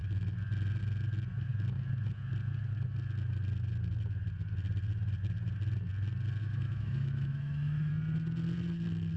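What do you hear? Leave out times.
Snowmobile engine running at speed along a trail.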